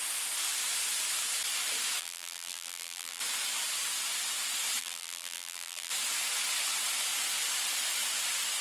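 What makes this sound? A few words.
frying food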